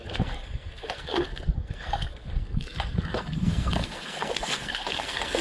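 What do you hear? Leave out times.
Wind rumbling on the microphone, with scattered clicks and rustles of rod and reel handling and small splashes as a hooked crappie is reeled to the bank and landed.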